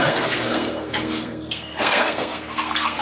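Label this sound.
metal clank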